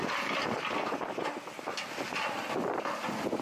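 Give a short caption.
Komatsu D31P crawler bulldozer working: its diesel engine runs steadily under load while the steel tracks and blade give frequent clanks and knocks.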